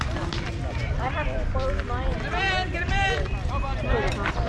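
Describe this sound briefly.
Indistinct, overlapping voices of children and spectators chattering and calling out around a youth baseball field, over a low steady rumble.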